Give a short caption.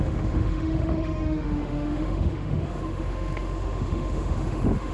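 Wind buffeting the microphone over a steady engine drone.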